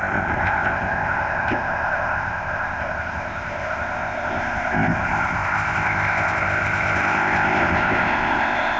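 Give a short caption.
Massey Ferguson 375 tractor's diesel engine running steadily under load as it drags a land-levelling blade through loose soil.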